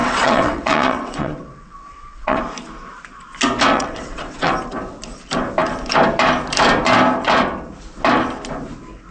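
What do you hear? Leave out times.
Irregular clanks, knocks and clatter of hand tools and metal parts being handled while a hydraulic remote-valve kit is fitted to a tractor, in clusters with short pauses.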